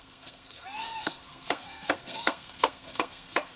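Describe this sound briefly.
Macaques giving short, arching coo calls.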